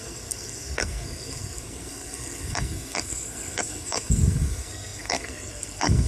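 Irregular sharp clicks, about eight of them, some with a soft low thud, from a hand working a fishing line at the water-filled mouth of an eel burrow in mud.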